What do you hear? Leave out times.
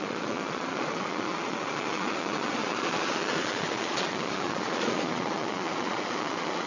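Steady rush of sea surf breaking along a beach, an even noise with no distinct individual waves.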